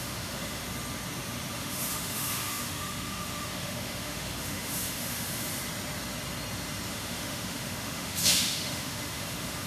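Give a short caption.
CNC laser cutting machine running as it cuts knife blanks from sheet steel: a steady low machine drone with hiss.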